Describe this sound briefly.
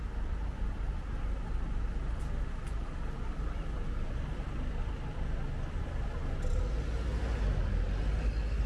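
City street traffic: a steady rumble of cars passing.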